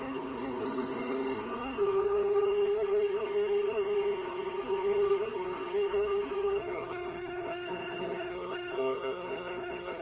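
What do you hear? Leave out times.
Electric motor and propeller of a converted Eagle II RC trainer, heard from a camera on the airframe, giving a steady whine in flight.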